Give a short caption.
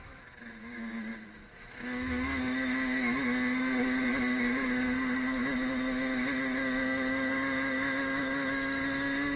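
Fantic 50 Caballero Regolarità's two-stroke 50 cc engine running under way on a dirt trail.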